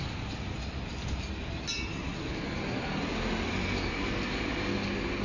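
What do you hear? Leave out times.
Tram running on its rails.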